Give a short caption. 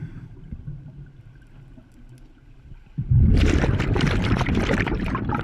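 Scuba diver breathing through a regulator underwater.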